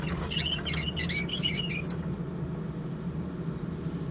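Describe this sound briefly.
Volvo EC210BLR long-reach excavator's diesel engine running with a steady low hum.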